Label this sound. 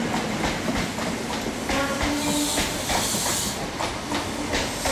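diesel train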